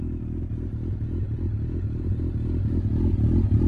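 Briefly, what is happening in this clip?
1995 Suzuki GSX-R 1100's liquid-cooled inline-four idling through a brand-new full Yoshimura RS-3 stainless exhaust system.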